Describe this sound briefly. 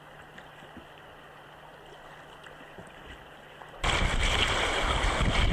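River water lapping and flowing quietly around a raft at water level, with a faint steady hum.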